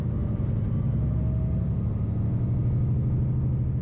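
Semi-truck's diesel engine running steadily while driving, a deep even drone with road noise, heard from inside the cab.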